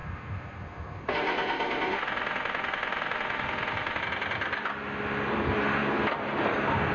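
A low rumble, then from about a second in, a JCB 3CX backhoe loader's hydraulic breaker hammering rapidly into concrete over its running diesel engine.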